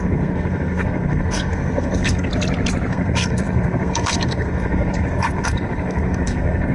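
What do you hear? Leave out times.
Steady low hum of a running motor, under scattered light clicks and ticks as a handline is worked in a small wooden outrigger boat.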